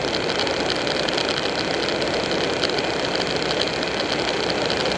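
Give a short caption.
Buell 1125R's V-twin engine running at a steady cruise, with wind and road noise rushing over a bike-mounted camera. The level stays even throughout, with no gear changes or revving.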